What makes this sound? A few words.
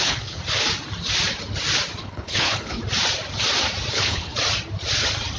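sweeping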